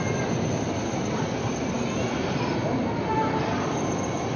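Battery-powered ride-on toy car rolling across a tiled floor, its electric motors and plastic wheels giving a steady rumbling whine.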